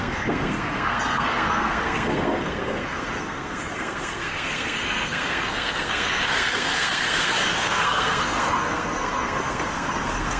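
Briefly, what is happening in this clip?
City street traffic noise: a steady wash of cars, scooters and buses passing on the road.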